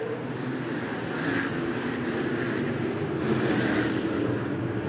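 A field of dirt-track stock cars racing under green on a restart, many engines accelerating together and blending into one steady noise that builds slightly as the pack comes around.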